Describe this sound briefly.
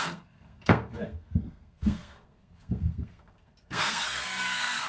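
Circular saw with its blade set shallow cutting a curve in marine-grade plywood in short runs.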